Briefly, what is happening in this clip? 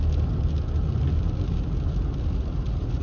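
Steady road noise heard inside a moving car's cabin: a low rumble from the engine and from tyres running on a wet freeway.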